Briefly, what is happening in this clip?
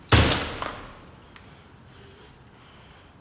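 A child dropping onto a bed.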